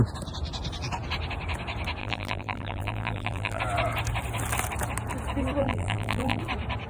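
A dog panting rapidly and evenly close to the microphone, with a low steady drone underneath and faint pitched voices in the distance.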